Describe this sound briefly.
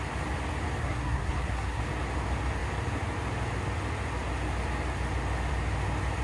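Diesel train engine running steadily: a deep, even engine hum under a constant rushing noise, with no rise or fall of a train passing.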